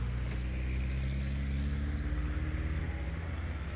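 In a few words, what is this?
vehicle engine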